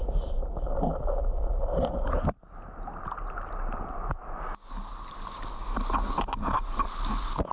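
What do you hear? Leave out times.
Lake water gurgling and sloshing around a camera held in the water during a trout release, with a heavy low rumble; the sound shifts abruptly a few times.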